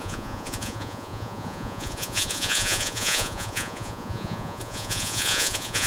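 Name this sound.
plastic wrapper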